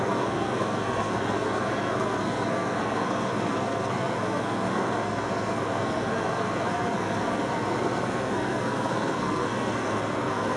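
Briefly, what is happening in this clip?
Diesel engines of an asphalt paver finisher and a tipper truck running steadily while the truck tips asphalt into the paver.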